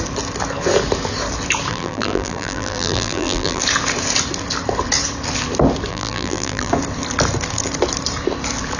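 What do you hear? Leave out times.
Close wet eating sounds of beef bone marrow being sucked and slurped from the bone.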